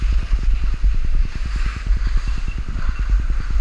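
Wind buffeting an action camera's microphone as a skier glides downhill, an uneven low rumble over the hiss of skis sliding on packed snow.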